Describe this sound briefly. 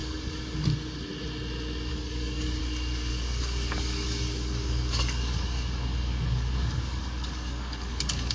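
Bobcat E35 mini excavator's diesel engine running steadily, its tone shifting as the hydraulics work the boom and thumb. Branches crack and snap now and then.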